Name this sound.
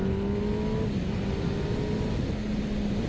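motorcycle engine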